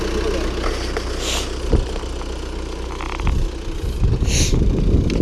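Homemade backhoe's Mercedes-Benz W123 2.0-litre engine running steadily. There is a sharp knock a little past one and a half seconds in, and a rougher, louder stretch with some clatter in the last two seconds.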